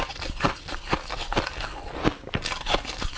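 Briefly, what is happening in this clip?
Close-miked crunching and chewing of shaved ice and frozen ice chunks, a dense, continuous run of crisp cracks from biting down on ice.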